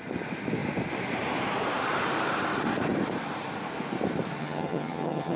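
Travelling noise heard from a moving vehicle in city traffic: a steady rush with wind buffeting the microphone, swelling loudest in the middle.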